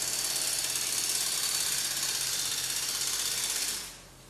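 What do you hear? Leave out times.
Pneumatic hammer at a construction site, hammering loudly and without a break.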